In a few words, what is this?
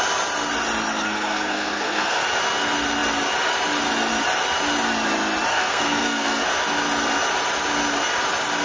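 belt sander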